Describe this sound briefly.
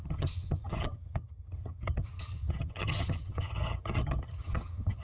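Training longswords striking each other in sparring: a string of sharp, irregular clacks and clashes.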